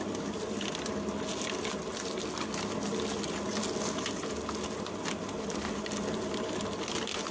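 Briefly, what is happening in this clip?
Twin-shaft shredder running with a steady electric-motor hum and occasional clicks.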